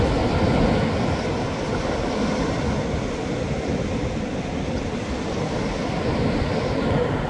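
Strong wind buffeting the microphone, a loud steady rumble, over the wash of breaking surf.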